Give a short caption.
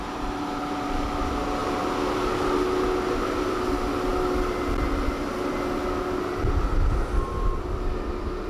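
Pneumatic-tyred road rollers running as they compact fresh asphalt: a steady engine drone with whining tones over it.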